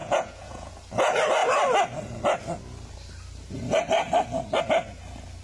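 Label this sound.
dog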